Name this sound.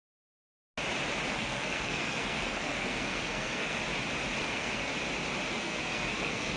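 water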